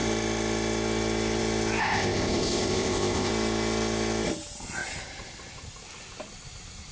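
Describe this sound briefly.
Air compressor motor and pump running steadily with a constant hum.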